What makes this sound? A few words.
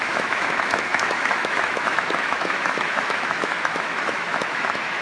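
applause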